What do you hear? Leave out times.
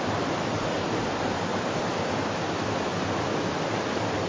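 Shallow mountain stream rushing steadily over rocks, a constant hiss of running water.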